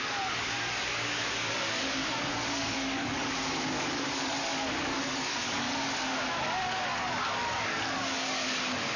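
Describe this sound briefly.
Hobby stock race cars running together around a dirt oval: a loud, steady engine note that wavers up and down as the pack goes by, with crowd voices underneath.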